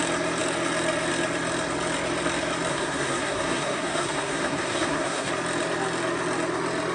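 Toy cotton candy maker running: its small electric motor spins the sugar head with a steady hum and whir while it throws out pink floss.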